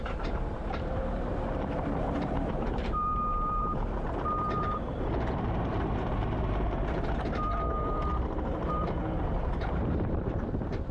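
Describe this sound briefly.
New Holland compact track loader (skid steer) running as it moves a round hay bale, its reversing alarm beeping in several short runs.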